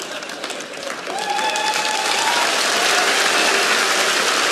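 Studio audience applauding, swelling louder about a second in.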